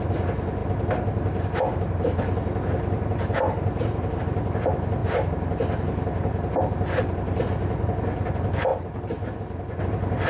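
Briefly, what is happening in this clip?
Sandpaper being worked through the wooden set-neck joint of a semi-hollow guitar body.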